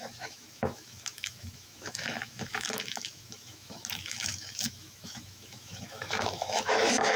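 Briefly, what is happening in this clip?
Crunchy bingsu slime, clear slime packed with small plastic beads, crackling and crunching as it is squeezed and kneaded by hand. It comes in uneven bursts.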